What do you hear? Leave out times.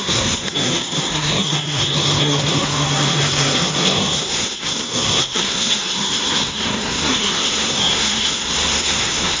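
Honda GX35 four-stroke brush cutter running steadily with a high whine that wavers slightly, its 2.2 mm nylon trimmer line cutting roadside grass.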